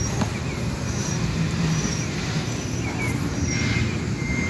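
Steady low hum of honey bees from an open nuc hive, with a couple of faint knocks as the wooden frames are handled. Short high chirps recur about once a second behind it.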